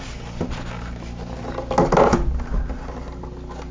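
Picture frame being hung on a wall, knocking and scraping against the wall and its hook, with a short cluster of knocks about two seconds in.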